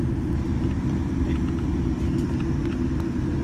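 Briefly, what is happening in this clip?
Cabin noise of a Boeing 787-9 taxiing: a steady low rumble from its idling GEnx engines and the airframe rolling along the taxiway, with a faint steady whine over it.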